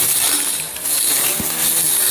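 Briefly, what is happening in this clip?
Homemade electric grass cutter: a 775 DC motor spinning a steel-plate blade, cutting grass.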